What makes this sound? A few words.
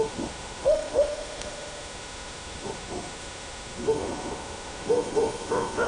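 animal call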